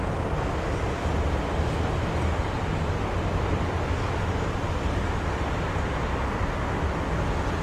Soundscapes > Urban
AMBTraf-Zh6 Skyline, afternoon, highway, avenue, cars pass by, city rumble FILI URPRU
Ambiência. Skyline, tarde, avenida, carros passando, ruído da cidade, motos, urbano. Gravado no Aleixo, Manaus, Amazonas, Amazônia, Brasil. Gravação parte da Sonoteca Uirapuru. Em stereo, gravado com Zoom H6. // Sonoteca Uirapuru Ao utilizar o arquivo, fazer referência à Sonoteca Uirapuru Autora: Beatriz Filizola Ano: 2025 Apoio: UFF, CNPq. -- Ambience. Skyline, afternoon, highway, avenue, cars pass by, motorcycles, city rumble. Recorded at Aleixo, Manaus, Amazonas, Amazônia, Brazil. This recording is part of Sonoteca Uirapuru. Stereo, recorded with the Zoom H6. // Sonoteca Uirapuru When using this file, make sure to reference Sonoteca Uirapuru Author: Beatriz Filizola Year: 2025 This project is supported by UFF and CNPq.
vehicles, honk, car, bus, birds, field-recording, brazil, ambience, rumble, city, soundscape, general-noise, traffic